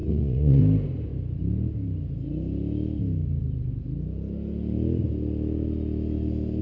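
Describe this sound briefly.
Kawasaki KFX700 ATV's V-twin engine through an aftermarket Muzzy Super Pro exhaust, revving up and down again and again.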